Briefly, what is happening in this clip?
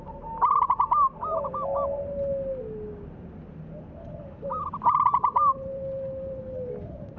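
Zebra doves cooing.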